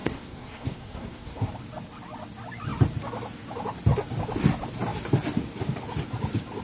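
Pet guinea pigs moving about in hay, with scattered soft rustles and faint short squeaks at irregular moments.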